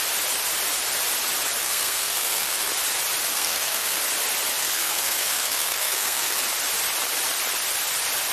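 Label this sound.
wind noise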